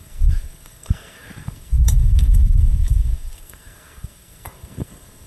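Metal parts being handled and fitted into a lathe tailstock on a steel bench: a dull knock, light clicks, and a low rumble lasting about a second and a half, starting about two seconds in.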